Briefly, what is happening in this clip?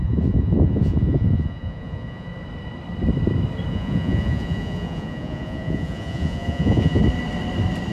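A Long Island Rail Road Bombardier M7 electric multiple-unit train running into the station and slowing alongside the platform.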